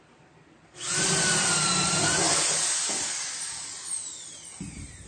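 Electric drill starting up about half a second in and running hard for about two seconds, boring a hole through a wooden wall stud for cable, then its motor winding down with a long falling whine once the trigger is let go. A low thump near the end.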